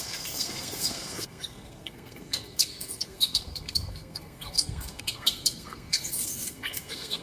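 Baby macaque monkey making short, high-pitched squeaks in a quick, irregular series, over a steady high hiss that stops about a second in.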